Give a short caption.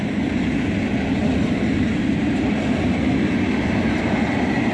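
Container wagons of a long intermodal freight train rolling past close by: a steady, loud rumble of steel wheels on rail.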